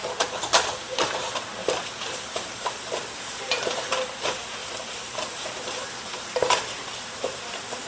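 Onions, ginger-garlic paste and whole spices frying in oil in a pan, sizzling, while being stirred: irregular scrapes and clicks of the stirring utensil against the pan bottom.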